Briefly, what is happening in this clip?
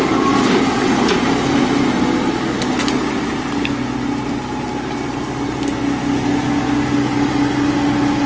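Caterpillar long-reach excavator running with a steady engine hum as it swings its boom and works its bucket into the brush on the canal bank.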